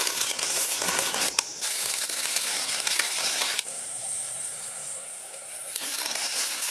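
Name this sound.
power tool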